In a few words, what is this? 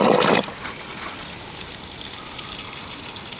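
water pouring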